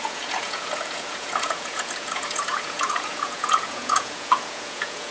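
Sodium hypochlorite solution poured in a thin stream from a plastic jug into a glass beaker: faint trickling and bubbling as the beaker fills, with a few light ticks about three and a half to four and a half seconds in.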